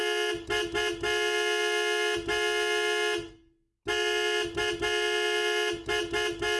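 Car horn honking over and over in a mix of quick toots and long held blasts, with a short break about three and a half seconds in. It stops suddenly near the end.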